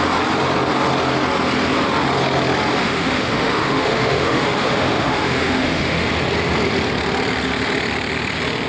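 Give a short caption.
A pack of four-stroke racing karts running at speed around the circuit.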